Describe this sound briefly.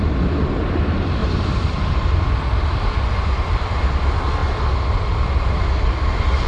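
Boeing 737-800's CFM56 jet engines running as the airliner moves on the runway, a steady loud rush.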